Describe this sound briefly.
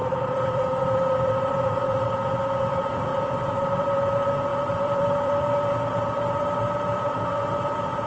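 Loksound 5 sound decoder playing a WDG4 diesel locomotive's engine sound through the HO-scale model's small speaker, rising steadily in pitch and getting louder as the throttle is opened.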